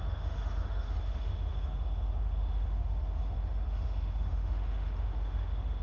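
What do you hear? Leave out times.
Freight train of covered hopper cars rolling past: a steady low rumble of steel wheels on the rails, with a faint, thin, high-pitched squeal rising slowly in pitch.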